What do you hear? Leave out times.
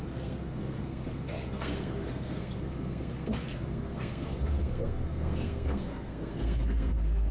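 Boat engine running steadily under way, heard from inside the pilothouse cabin, with a few sharp knocks from the boat working in the chop.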